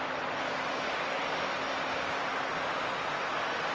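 Distant airliner jet engines running on the airfield: a steady rushing noise with a faint, steady low hum.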